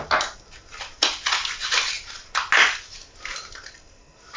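A Hot Wheels plastic-and-card blister package being cut and torn open. It goes as irregular crinkling and crackling of plastic and cardboard, with one sharp snap a little past the middle.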